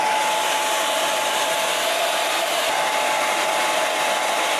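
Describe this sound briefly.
Handheld hair dryer running steadily: an even rush of blown air with a steady whine over it.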